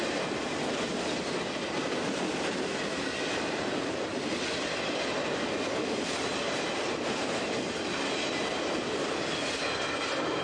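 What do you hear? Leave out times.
A freight train of autorack cars rolling past: steel wheels rumbling and clacking over the rail joints, with the cars rattling.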